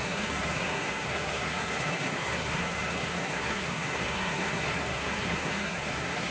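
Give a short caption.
A stationary passenger train idling, its diesel engine giving a loud, steady hum.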